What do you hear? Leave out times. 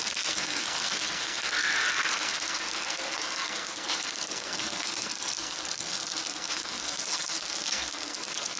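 Wet snow mixed with rain falling, a steady hiss over wet pavement with many irregular sharp ticks of drops landing close by.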